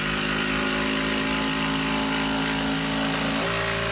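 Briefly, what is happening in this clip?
Cordless driver sinking a lag bolt through the clamp rack into a wall stud.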